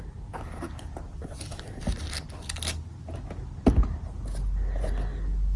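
Hands handling a pair of leather derby shoes fitted with wooden shoe trees on a soft fabric surface: light rustles and scrapes, a sharp knock about three and a half seconds in, then a low rumble of handling noise near the end.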